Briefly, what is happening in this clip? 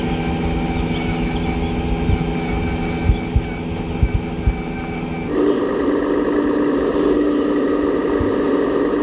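Diesel engine sound from radio-controlled scale models' sound units running steadily. The RC Mercedes Actros truck runs first.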